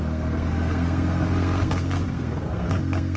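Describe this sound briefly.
Royal Enfield motorcycle engine running while riding.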